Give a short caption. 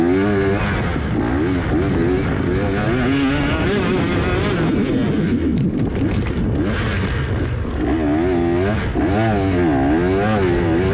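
Off-road dirt bike engine revving up and down over and over as the throttle is worked.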